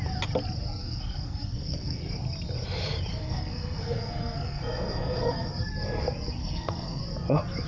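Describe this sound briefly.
Steady high-pitched chorus of insects such as crickets, with soft eating sounds and a few light clicks of a spoon on food.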